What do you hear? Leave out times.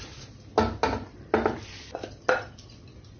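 A wooden spoon knocking against a glass bowl and a cooking pot while soaked rice is tipped out and spread level in the pot: about eight short knocks.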